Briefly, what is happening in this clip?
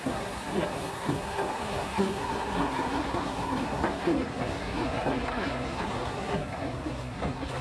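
Steam locomotive S&DJR 7F 2-8-0 No. 53809 moving slowly on the track.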